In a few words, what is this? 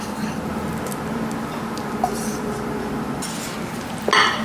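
dishware clink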